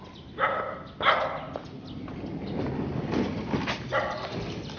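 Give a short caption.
A dog barking.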